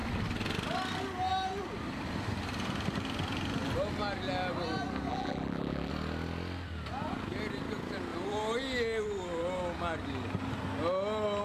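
Men talking, with a motor vehicle's engine running underneath. The engine rises in pitch for a couple of seconds and drops away about six and a half seconds in.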